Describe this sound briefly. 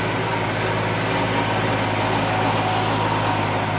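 New Holland 3630 tractor's three-cylinder diesel engine working hard under load, pulling a tillage implement through hard, dry soil. The engine note dips and recovers a couple of times, with a wavering high whine over it.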